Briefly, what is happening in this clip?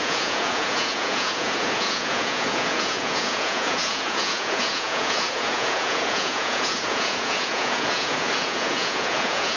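Outburst flood water rushing through the breach in an overtopped sand dam and pouring down a flume: a steady, dense splashing rush.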